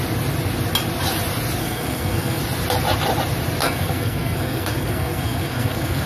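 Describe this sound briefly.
A spatula knocks and scrapes against a wok as prawns, chillies and onions are stir-fried, over a steady frying sizzle.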